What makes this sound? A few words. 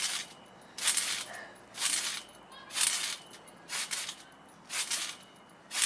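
trampoline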